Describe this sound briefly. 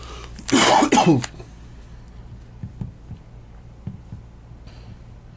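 A person coughing.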